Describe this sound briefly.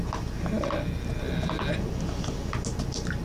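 Irregular light clicks and taps of a plastic snack package being handled and pried at by hand as it is opened.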